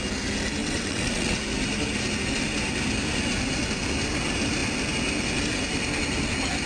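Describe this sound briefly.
Inside a moving car: steady engine and tyre rumble with wind rushing in through an open window.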